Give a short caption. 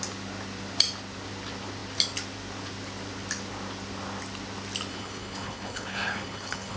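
Fork and spoon clinking and scraping against a plate while eating noodles.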